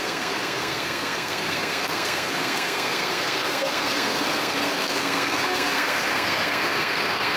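Steady rain pouring down, growing a little louder toward the end, then falling away sharply right at the end.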